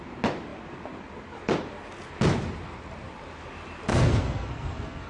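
Colored aerial firework shells bursting: four sharp bangs at uneven intervals. The loudest comes just past three and a half seconds in and dies away in a long echo.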